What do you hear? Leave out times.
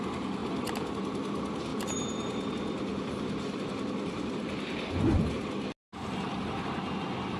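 Lift-type drum concrete mixer machine running steadily under its engine.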